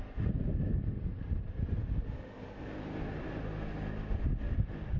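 Boat engine running under way, under a low uneven rumble of wind and water; a steady engine hum comes through more clearly about halfway through.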